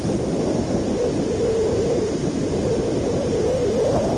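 Wind noise on the microphone over surf breaking and washing up the beach: a steady, loud, low rush.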